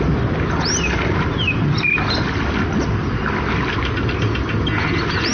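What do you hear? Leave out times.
Insects chirring steadily at a high pitch.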